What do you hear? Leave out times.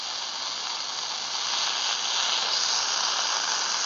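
Shortwave receiver tuned to 14263 kHz, putting out steady static hiss with no station audible.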